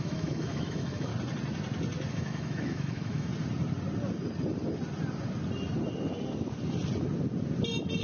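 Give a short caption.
Steady motorbike engine and traffic noise on a busy street, with vehicle horns beeping.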